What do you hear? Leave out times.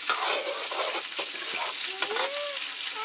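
Pork curry sizzling in a pan as it is stirred, with scraping and clicking against the pan.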